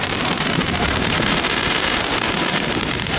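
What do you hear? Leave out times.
Fireworks going off all around.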